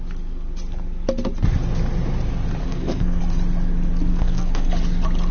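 Water poured from a plastic bottle into a stainless steel bowl: a steady splashing pour that starts about one and a half seconds in, with a few light clicks.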